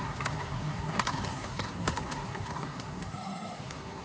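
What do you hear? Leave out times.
Irregular clicks and light knocks inside a car cabin over a low road rumble, as a Honda Freed Hybrid rolls over and away from a railway level crossing.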